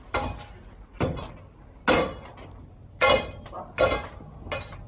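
Sledgehammer blows on stone rubble, breaking up debris: six sharp strikes less than a second apart, the third and fourth the loudest.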